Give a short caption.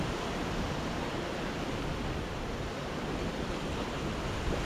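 Sea surf washing against a rocky shore in a steady, surging wash, with wind buffeting the microphone.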